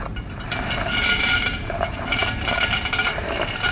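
Small gravel stones poured from a plastic cup down a metal tube, loaded as shot into a home-made shotgun barrel, rattling and clinking against the metal. The pour comes in three spells of about a second each, the last one short, near the end.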